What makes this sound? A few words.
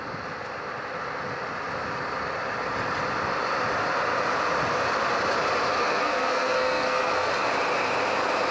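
diesel locomotive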